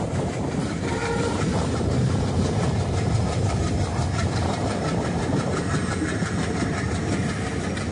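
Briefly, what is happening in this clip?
Passenger express train running, heard from on board: a steady noise of the wheels on the rails and the moving coaches.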